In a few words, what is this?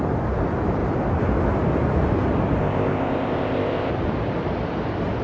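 ocean surf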